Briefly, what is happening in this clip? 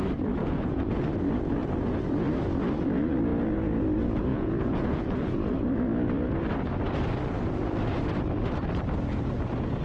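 2022 GasGas EX250F dirt bike's 250cc four-stroke single-cylinder engine running hard under way, its revs rising and falling continually with the throttle.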